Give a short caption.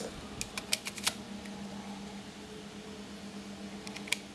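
Small sharp clicks and taps of hands and a screwdriver working on an opened laptop's parts.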